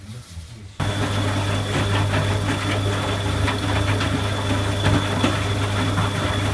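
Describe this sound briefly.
Bosch WFG2020 front-loading washing machine's motor turning the drum on a Cotton 60 wash, a steady hum with a faint high whine and some sloshing of the wet laundry.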